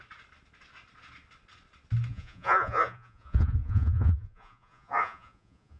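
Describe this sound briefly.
Dogs play fighting.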